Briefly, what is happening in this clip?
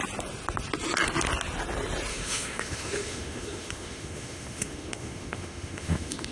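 Steel skimmer ladle stirring and scooping meat in a pot of steaming liquid, over a steady hiss.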